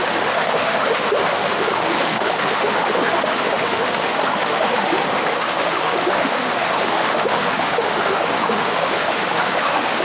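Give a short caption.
Steady rush of running water, like a stream, even and unbroken throughout.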